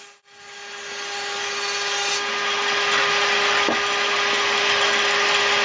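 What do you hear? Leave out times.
Electric power tool sanding wood: a steady motor whine over abrasive rubbing.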